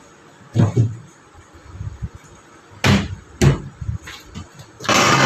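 Objects handled at a desk: a dull knock about half a second in, two sharp knocks about half a second apart, then a short rough scrape near the end.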